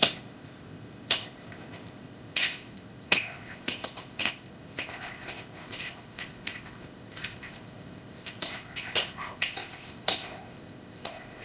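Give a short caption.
Wooden knitting needles clicking against each other as a row is knit by hand.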